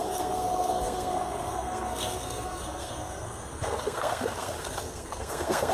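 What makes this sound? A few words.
fishing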